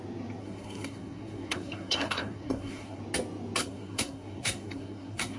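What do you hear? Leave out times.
Meat cleaver striking a lamb rib rack held upright, cutting the ribs along the bone.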